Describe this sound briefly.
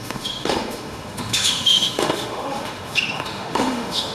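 Tennis ball struck by rackets on a hard court: a serve.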